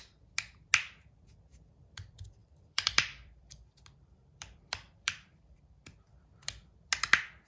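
Magnetic fidget slider worked back and forth in the hand, its plates snapping into place with sharp clicks. About a dozen clicks come at irregular intervals, some in quick pairs.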